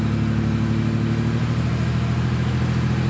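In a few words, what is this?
tractor engine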